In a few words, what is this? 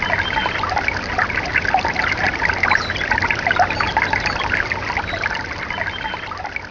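water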